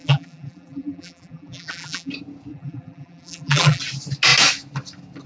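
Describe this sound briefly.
Rustling and scraping of a trading-card box being opened and the cards slid out, in short irregular bursts.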